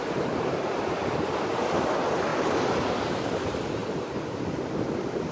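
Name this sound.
ocean surf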